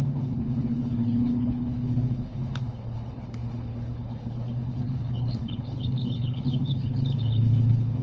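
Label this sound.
outdoor ambience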